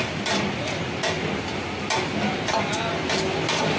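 Metal spatula and knife clacking and scraping on a steel shawarma counter as shredded chicken is tossed and mixed with salad: sharp metal clacks at an uneven pace, roughly two a second.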